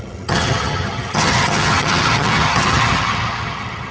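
A basketball dribbled on a hardwood gym floor, about six bounces in quick succession with the first on its own, echoing in a large hall: the pre-shot dribbles of a free-throw routine.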